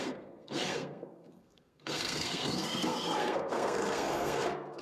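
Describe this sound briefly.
Cordless drill boring through the sheet-steel wall of an old oil tank, run in three long bursts with short pauses between them.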